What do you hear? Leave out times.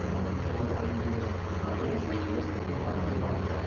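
Steady low hum with a noisy hiss over it, unchanging throughout.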